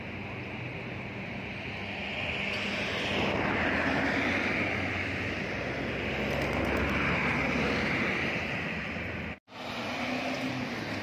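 A passing vehicle: a noisy rush that swells over several seconds and fades, over steady outdoor background noise with a low hum, cut off by a brief dropout about nine and a half seconds in.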